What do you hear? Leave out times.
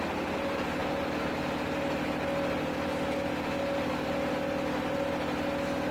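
Steady machine hum with a fast low pulse, as of a motor running.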